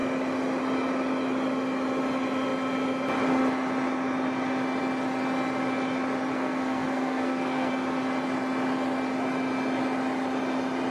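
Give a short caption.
Toro Ultra electric leaf blower running steadily at full speed. Its motor and fan give a steady whine over the rush of air as it blows wet leaves.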